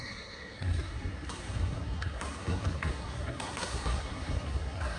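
Badminton rally on an indoor court: several sharp racket strikes on the shuttlecock, roughly a second apart, with brief shoe squeaks on the court floor early on and footfalls, over a steady low rumble in the hall.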